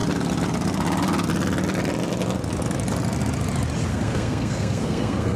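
Motorcycle engines rumbling loudly and steadily in street traffic, with one revving up between about one and three seconds in.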